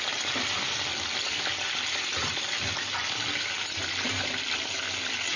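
Chicken pieces shallow-frying in hot mustard oil in a pan: a steady sizzle with bubbling crackle.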